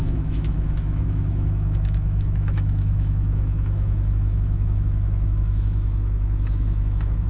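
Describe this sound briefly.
MAN TGX 18.460 truck's straight-six diesel running at a steady cruise, a low continuous drone with road rumble.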